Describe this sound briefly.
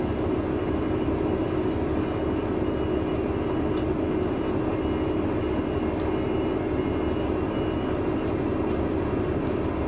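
A 2003 Neoplan AN459 articulated bus with a Caterpillar C9 ACERT diesel engine running, heard from on board, with a steady whine over the engine rumble.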